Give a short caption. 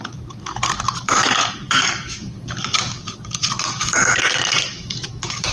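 Small plastic toy blocks being handled and knocked against a stone countertop as they are worked apart, a busy run of light clicks and taps with short rustling scrapes in between.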